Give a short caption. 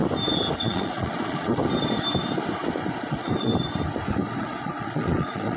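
A freight train passing close by: a KAI CC 206 diesel-electric locomotive's engine runs as it pulls away, while flatcars rumble past on the rails with repeated knocks of the wheels over the track.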